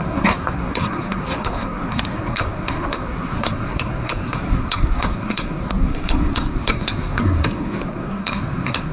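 Irregular sharp clicks and clinks, a few a second, light and hard like small objects knocking together.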